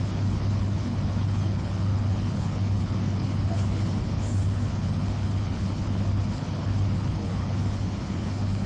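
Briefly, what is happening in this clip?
Steady running noise heard from inside a moving suburban train, with a constant low hum under it.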